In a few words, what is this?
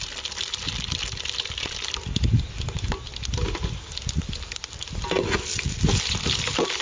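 frying oil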